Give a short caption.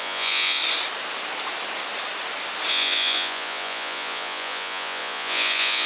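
Pocket watch movement ticking faintly and rapidly.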